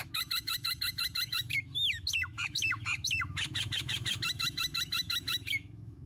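Common myna calling: fast runs of harsh repeated notes, about eight a second, broken by a few swooping notes around one and a half seconds in. It stops about a second before the end.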